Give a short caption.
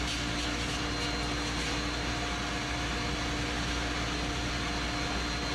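Steady, even mechanical drone of foundry equipment running, with a few held hum tones under it.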